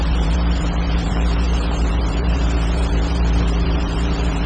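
Steady low hum with several constant tones and an even hiss, the background noise of an old film soundtrack, with no clicks or other events.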